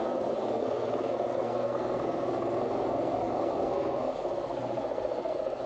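KTM 500 single-cylinder four-stroke dirt bike engine running at low speed as the motorcycle rolls slowly along a street; the engine note eases off a little about four seconds in.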